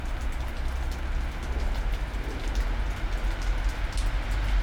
while windows are open, Maribor, Slovenia - dangerous rain